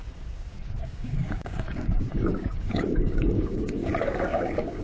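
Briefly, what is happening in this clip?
Sea water sloshing and gurgling, heard underwater as a swimmer goes under.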